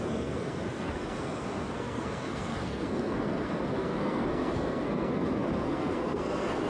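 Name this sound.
ocean waves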